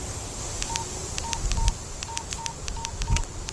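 Wouxun KG-UV3D handheld dual-band radio giving short, high keypad beeps, about two a second at uneven spacing, as its menu buttons are pressed, each beep with a faint click.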